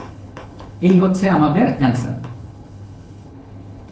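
A stylus writing on the glass of an interactive display screen: short taps and scratches of the pen tip as letters and a structural formula are written. A man's voice is heard briefly in the middle and is louder than the writing.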